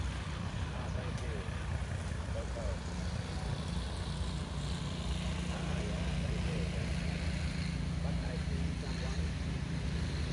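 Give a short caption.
A low, steady engine rumble, with faint voices in the background.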